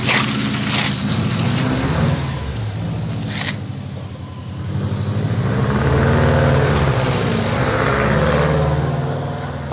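2004 Subaru WRX's turbocharged flat-four running through an aftermarket exhaust as the car pulls away. The engine note drops off about three and a half seconds in, rises again as it revs harder, then fades as the car moves off.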